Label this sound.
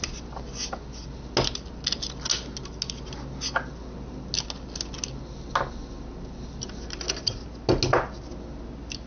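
handlebar parts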